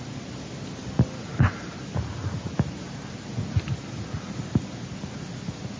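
Several soft, low thuds at uneven intervals over a faint steady hum, the loudest about one and a half seconds in.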